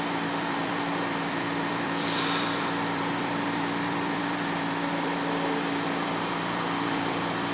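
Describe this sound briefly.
An R46 subway train standing in the station and idling, with a steady low hum.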